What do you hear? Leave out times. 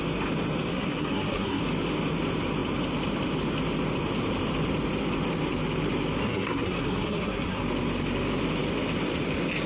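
JCB 3DX backhoe loader's diesel engine running steadily while the rear bucket digs and dumps mud, with a few short sharp knocks along the way.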